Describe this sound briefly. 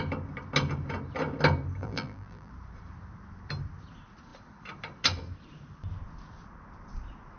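Metal tools and parts clicking and knocking while a new half shaft, U-joint and yoke are fitted to a tractor.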